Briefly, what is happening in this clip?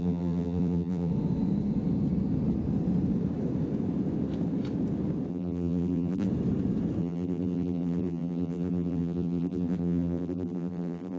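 Airbus A319-131's IAE V2500 engines spooling up to takeoff thrust, heard from inside the cabin over the wing.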